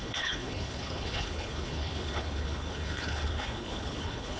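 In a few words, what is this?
room tone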